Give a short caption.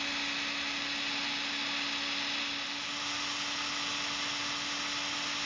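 A hand file rasps back and forth on a small steel part in a vise, in quick even strokes.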